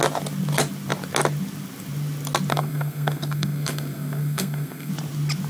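Plastic Lego bricks clicking and tapping as they are handled and pressed together: a dozen or so irregular sharp clicks over a faint steady low hum.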